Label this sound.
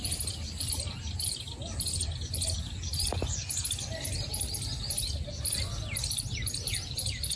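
rooster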